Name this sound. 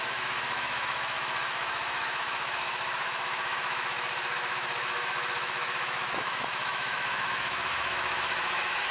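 motorcycle engine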